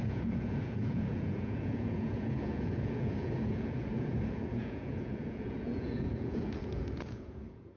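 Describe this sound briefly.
Passenger train rolling alongside a station platform.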